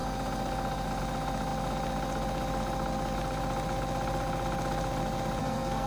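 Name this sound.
toy washing machine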